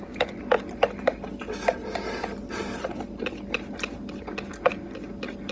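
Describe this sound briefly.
Wooden chopsticks tapping and scraping against a bowl as food is shovelled from the tipped-up bowl into the mouth.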